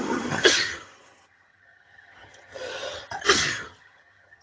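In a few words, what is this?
kiss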